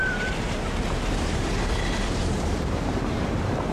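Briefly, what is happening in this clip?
Steady rushing of running water, like a mountain stream.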